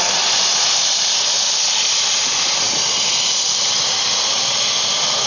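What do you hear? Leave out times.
Boeing 757 jet engines at taxi power as the airliner rolls past.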